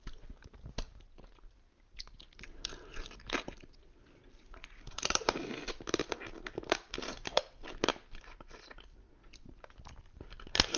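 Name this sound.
eating crab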